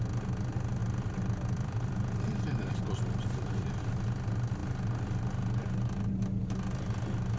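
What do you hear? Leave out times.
Volkswagen Golf GTI rally car's four-cylinder engine running steadily, heard from inside the cabin.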